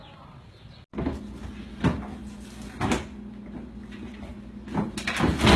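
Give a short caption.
A dog rummaging in an open refrigerator: a run of irregular knocks, clatters and rattles from containers and shelves being pushed about.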